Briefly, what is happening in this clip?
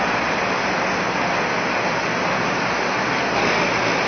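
Highway traffic: a steady rush of tyres and engines from cars passing at speed on a toll road.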